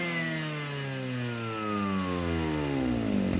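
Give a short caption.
Shindaiwa S35 brush cutter's 35cc two-stroke engine revved in a few quick blips.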